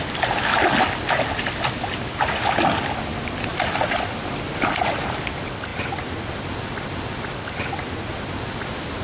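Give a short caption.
Legs wading through shallow pond water.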